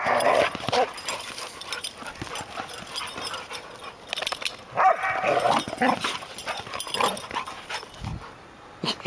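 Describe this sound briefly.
Dogs barking and vocalizing as they play-fight, in several bursts.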